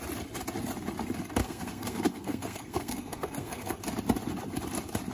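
AEG top-loading washing machine with its drum turning mid-wash: a steady machine noise with frequent irregular knocks and clatter from the wet load tumbling inside.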